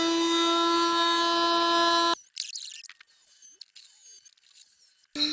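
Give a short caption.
Guild rotary tool with a cutting bit running at high speed, cutting a square hole in an ABS plastic project box through a 3D-printed jig. It gives a steady whine whose pitch sinks slowly as it cuts, with a few short scraping knocks.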